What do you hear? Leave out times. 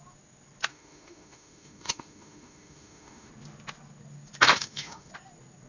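Scattered light clicks and clinks of small metal carburetor parts and hand tools being handled.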